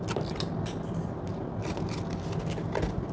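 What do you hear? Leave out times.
Pringles chips and the can's plastic lid being handled as the stack is slid out of and back into the cardboard tube.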